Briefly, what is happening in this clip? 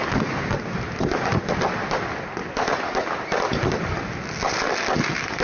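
Aerial fireworks display: a dense, unbroken barrage of shells bursting overhead.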